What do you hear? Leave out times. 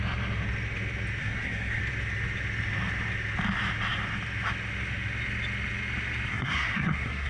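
Side-by-side UTV engine running steadily, with a constant high whine over its low hum and a few short knocks or rattles at scattered moments.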